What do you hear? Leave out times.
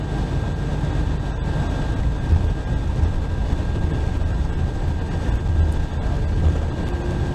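Bus cabin noise at highway speed.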